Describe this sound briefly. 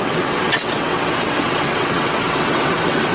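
Light metallic clinks of hand tools on the brake caliper bracket and hub, scattered.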